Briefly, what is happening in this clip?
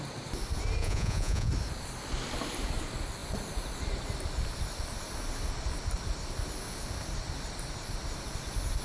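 Insects chirring steadily.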